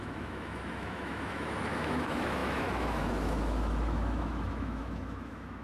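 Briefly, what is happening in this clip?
A car passing close by.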